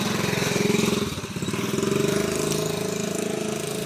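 An engine running steadily, briefly dropping in level about one and a half seconds in, then picking up again.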